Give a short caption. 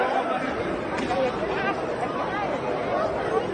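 Audience members talking and calling out over one another in a large hall, a dense, agitated crowd babble.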